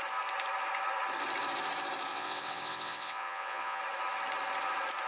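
Sieg SX2P mini mill running with a steady motor whine while its cutter mills the small end of the eccentric strap. A harsher, louder cutting hiss comes in a little over a second in and lasts about two seconds.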